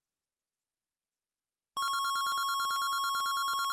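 Silence, then about halfway through a telephone starts ringing with a steady, rapidly pulsing trill.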